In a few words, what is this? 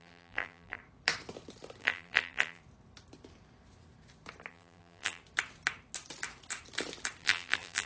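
hammerstone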